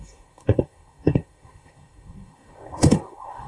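Computer mouse clicking: four short, separate clicks, the loudest a double click near the end.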